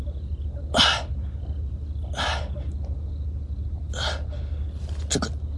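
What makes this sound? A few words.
breathing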